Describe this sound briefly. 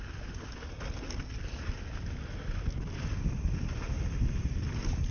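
Pivot Firebird full-suspension mountain bike riding fast down a rocky dirt trail: steady rumble of tyres on dirt and gravel and wind on the microphone, with frequent sharp knocks and rattles as the bike hits rocks and drops.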